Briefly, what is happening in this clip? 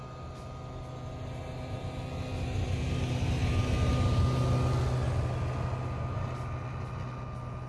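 Snowmobile's two-stroke engine running as the sled comes up the trail through the forest.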